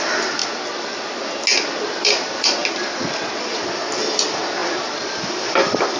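Hands pressing masala stuffing into a whole pomfret on a ceramic plate, with a few sharp clicks against the plate: three close together about two seconds in and another near the end.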